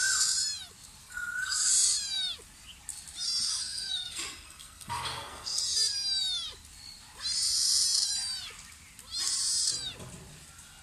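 Adult cat meowing over and over: about six high-pitched, falling calls, roughly two seconds apart, that stop shortly before the end.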